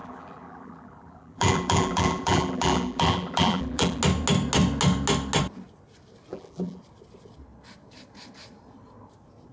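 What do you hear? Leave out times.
Hand tools working on an old Metabo bench grinder as it is taken apart.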